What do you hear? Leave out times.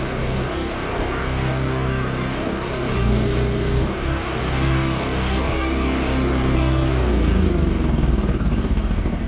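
Pressure washer running while foam is sprayed through a foam lance onto a truck. The engine-like drone sits under a steady hiss from the spray.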